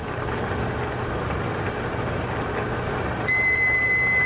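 A timer sounding one long, steady, high-pitched beep that starts about three and a half seconds in and lasts about three seconds, signalling that the pasta's cooking time is up. Before it there is a steady background hiss, and a short click comes near the end.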